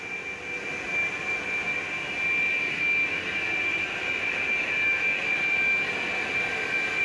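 Steady machinery noise in a working steam boiler house: an even rush with a constant high whine, growing a little louder about a third of the way in.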